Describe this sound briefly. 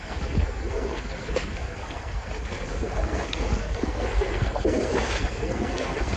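Shallow stream water running over a gravel riffle, with wind buffeting the microphone as a steady low rumble.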